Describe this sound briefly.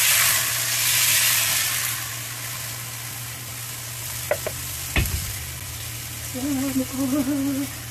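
Frying pan with hot oil sizzling.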